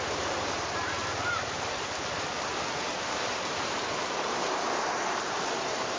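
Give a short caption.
Heavy rain pouring down steadily onto a wet street, a dense even hiss that holds without a break.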